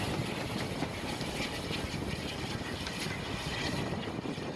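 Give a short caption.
Bulleid Battle of Britain class steam locomotive 34081 '92 Squadron' and its train passing close by on the line.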